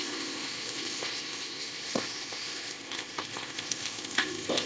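Spice-coated eggs shallow-frying in oil in a flat nonstick pan, sizzling steadily as the freshly turned side cooks, with a few short clicks of a metal spatula against the pan in the second half.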